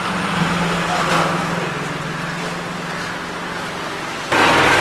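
Motor vehicle engine humming steadily over background noise, with a sudden, much louder rush of noise starting near the end.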